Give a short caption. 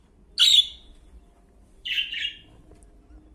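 Budgerigar calls.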